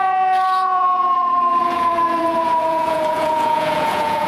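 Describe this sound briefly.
Fire truck's engine rumbling as it pulls out.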